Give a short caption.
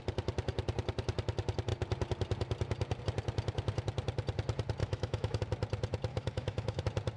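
Old tractor engine running steadily under load with a fast, even beat while pulling a plough.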